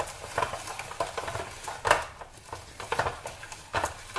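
Hand-cranked countertop vegetable spiraliser cutting a courgette into spiral strips: irregular crunching of the blade through the courgette and clicking of the plastic frame.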